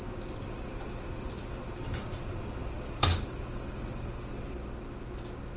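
A few faint clicks from a computer mouse and keyboard over a low steady room hum, with one sharper click about three seconds in.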